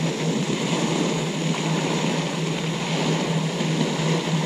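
Steady even hiss of falling water from a pond's spray fountain, with a low steady hum under it.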